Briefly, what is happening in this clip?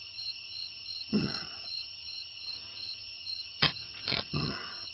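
Crickets chirping steadily in an even, pulsing chorus: a night-time ambience track.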